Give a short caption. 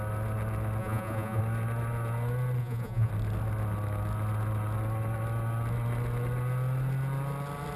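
Two-stroke kart engine recorded onboard at racing speed.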